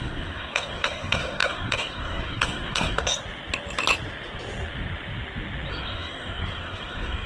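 Small hard-plastic RC gearbox parts clicking as they are handled: a quick run of about five sharp clicks, then three more spaced out, over faint background hiss.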